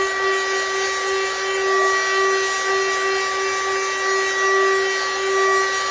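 A small corded mini hot-air gun running: a steady motor whine over the rush of blown air, as it is played over wet epoxy resin to pop the surface bubbles.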